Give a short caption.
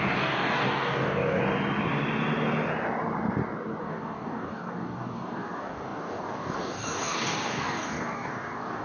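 Street traffic and road noise heard from a moving vehicle.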